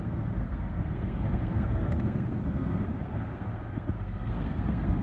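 Steady low rumbling background noise, with a couple of faint clicks about one and a half seconds in.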